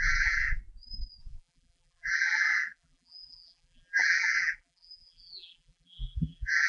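A bird calling: four harsh calls of about half a second each, spaced roughly two seconds apart. Short, thin whistles sound between them, and a low rumble runs under the first second and a half.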